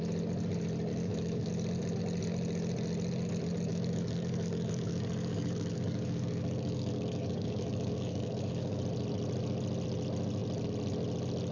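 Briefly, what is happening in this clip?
Porsche 996 GT3 race cars' 3.6-litre flat-six engines idling steadily.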